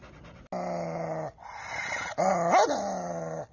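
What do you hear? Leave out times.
Rottweiler growling, snarling and barking aggressively.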